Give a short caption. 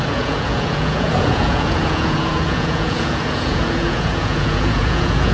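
Refuse truck's engine running steadily while the truck stands parked, a continuous low hum with a noisy din over it.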